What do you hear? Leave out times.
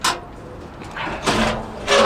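Camp cooking kit being handled and set down.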